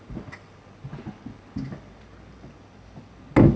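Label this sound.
dartboard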